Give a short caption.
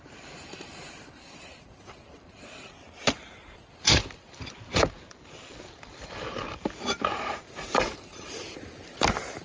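A knife cutting roasted potatoes and crispy tandoor-roasted lamb ribs on a wooden board: several sharp knocks of the blade against the board, with softer crackling as the crisp rib rack is torn and cut.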